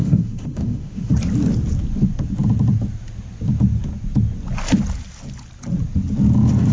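Wind rumbling in gusts on the microphone, with water splashing against a fishing kayak's hull and scattered small knocks; one sharp click stands out about five seconds in.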